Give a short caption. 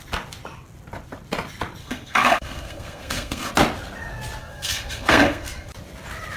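Wooden pallet boards knocking and clattering as they are handled on a concrete floor: a handful of separate sharp knocks at uneven intervals.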